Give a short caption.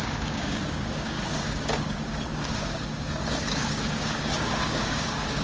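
A boat's engine running at a steady low hum, with the wash of water and gusts of wind on the microphone rising and falling over it.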